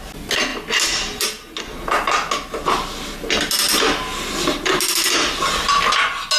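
Ratcheting mechanism of a Rabaconda motorcycle tire changer clicking and clanking as its handle is cranked, turning the wheel so the duck head works the tire bead off the rim. Sharp metal clicks come a few times a second at an uneven pace.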